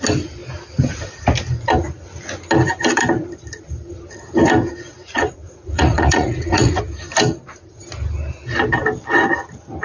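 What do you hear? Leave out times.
Open-ended steel spanner unscrewing the brass headgear of a piston-type tap from the tap body.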